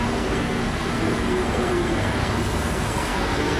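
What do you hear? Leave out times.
Police siren on an unmarked Land Rover Discovery: one slow wail rising and falling.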